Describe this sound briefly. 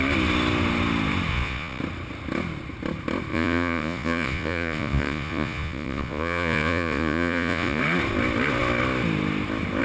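Yamaha YZ250F's 250 cc single-cylinder four-stroke engine under hard throttle while racing, its pitch rising and falling over and over as the rider accelerates, shifts and backs off.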